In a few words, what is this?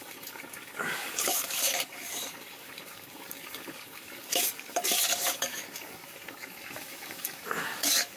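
dishes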